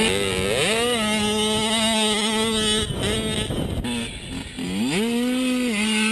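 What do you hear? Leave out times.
Small dirt bike engine revving as it is ridden, its pitch climbing and falling with throttle and gear changes and holding steady in stretches.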